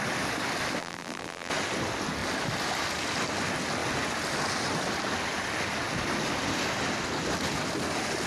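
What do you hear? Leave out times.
Small sea waves washing and breaking over a concrete slipway, a steady rushing surf, with wind noise on the microphone.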